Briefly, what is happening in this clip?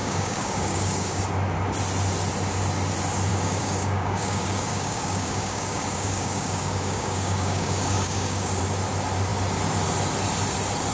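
Gravity-feed compressed-air spray gun hissing steadily as it sprays car paint, over a steady low hum.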